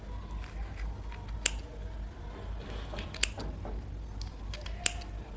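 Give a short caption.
Bhut jolokia (ghost pepper) being cut up: scattered short, sharp snips and clicks, irregularly spaced, over a steady low room hum.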